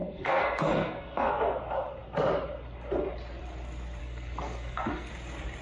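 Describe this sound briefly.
A run of sharp clicks and knocks from cycling shoes, cleats and pedals as a rider mounts a bike on an indoor trainer and clips in.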